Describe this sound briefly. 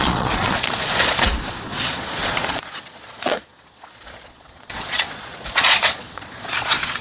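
Camping gear being handled and unpacked: a nylon stuff sack rustling, and thin metal wire pieces clicking and clinking against each other.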